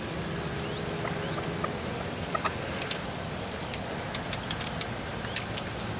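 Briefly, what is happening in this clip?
Red-legged partridges close by a caged decoy partridge: scattered short, sharp ticks and clicks over a steady low background.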